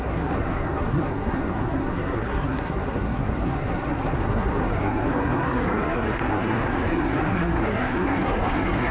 Berlin: Vermessungspunkt Friedelstraße / Maybachufer - Klangvermessung Kreuzkölln ::: 04.01.2012 ::: 01:46
Berlin, Germany, 4 January, 01:46